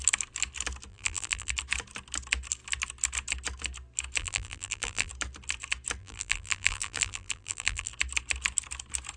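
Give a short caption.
Computer keyboard typing: a rapid, continuous run of keystrokes over a steady low hum.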